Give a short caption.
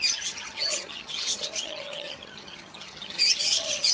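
A crowd of caged budgerigars and lovebirds chirping and chattering together, a dense run of quick, high chirps.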